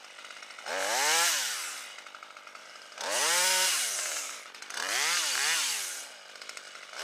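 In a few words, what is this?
chainsaw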